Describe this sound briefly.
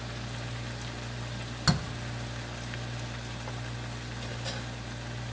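Yardlong beans and pork belly sizzling in a nonstick wok, with a plastic spatula stirring and tapping against the pan in scattered clicks.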